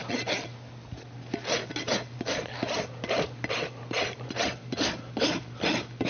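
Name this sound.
hoof rasp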